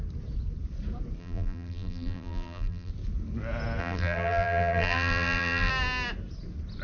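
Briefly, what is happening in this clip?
Sheep and goats bleating.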